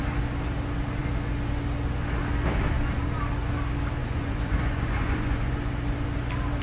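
Steady electrical hum and hiss throughout, with a few faint light clicks of a metal fork on a ceramic plate as spaghetti is twirled and eaten.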